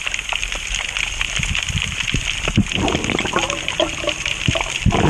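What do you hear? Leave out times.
Underwater sound through a diving camera: a muffled wash of water with a steady hiss, broken now and then by bursts of gurgling bubbles.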